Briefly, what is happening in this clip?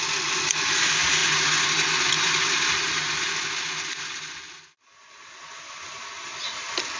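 Steady hiss of background noise in several short clips that cut in and out.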